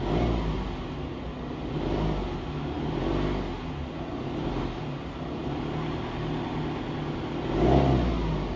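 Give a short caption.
Ford Transit minibus diesel engine running at idle.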